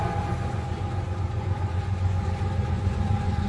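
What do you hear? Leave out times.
Diesel freight locomotive running: a steady low rumble with a steady high whine over it.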